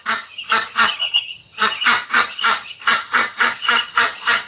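Domestic ducks quacking in a quick run of short, repeated quacks. The quacks are scattered at first, then come about four a second and a little louder from about two seconds in.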